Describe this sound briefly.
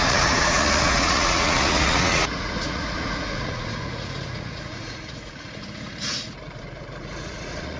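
Custom-built haul truck's engine running at low, varying speed on a descent.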